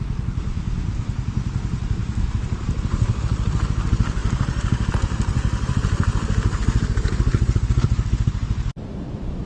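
Royal Enfield Classic 350's single-cylinder engine running at low speed with a fast, even exhaust thump, growing louder toward the end as the bike nears. About eight and a half seconds in, it drops suddenly to a quieter, steadier engine sound.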